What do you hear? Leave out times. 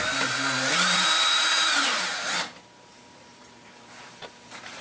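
Power drill driving a screw into a small wooden platform.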